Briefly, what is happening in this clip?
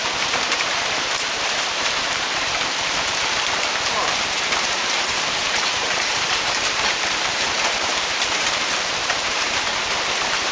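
Hail falling heavily: a dense, steady patter of hailstones striking the ground and nearby surfaces, full of small sharp ticks.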